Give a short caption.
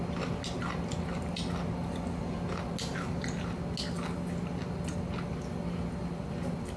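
Mukbang eating sounds from a bowl of cold kimchi noodle soup.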